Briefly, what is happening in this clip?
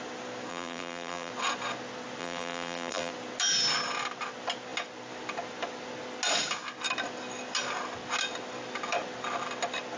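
Hammer blows on a steel drift rod set against a shaft and bearing inside a lathe's cast-iron headstock: about eight hard metallic strikes at irregular intervals, some in quick pairs, with lighter taps between, over a steady hum.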